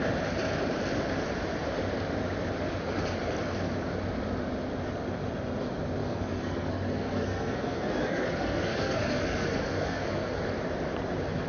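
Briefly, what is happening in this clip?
Steady low drone and hum from the cargo ship Westwood Columbia passing close by.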